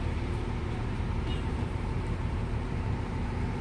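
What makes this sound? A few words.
bus engine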